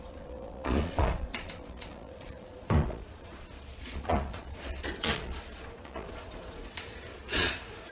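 Wooden pallet panel being pushed and shifted on a workbench: a series of irregular wooden knocks and bumps with short scraping slides, about seven in all.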